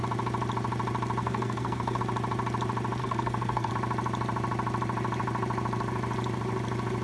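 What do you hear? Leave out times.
Belt-driven air compressor pump running steadily, driven by a Vevor 2 hp electric motor under load.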